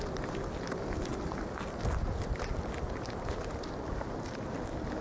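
Footsteps and handheld-camera handling noise outdoors, over a steady low rumble on the microphone with a stronger surge about two seconds in. The sound cuts in abruptly just after the start, following silence.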